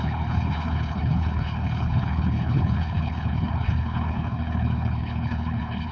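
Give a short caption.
Massey Ferguson 135 tractor engine running steadily as the tractor drives past and away, its sound fading gradually.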